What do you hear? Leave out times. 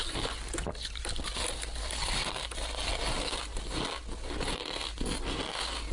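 Shaved matcha ice being bitten and chewed close to a clip-on microphone: a continuous stream of loud, irregular crackling crunches.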